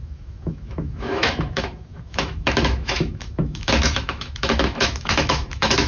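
Light, irregular clicking and tapping of a threaded air-hose fitting being handled and screwed into the outlet of a laser cutter's air-assist compressor.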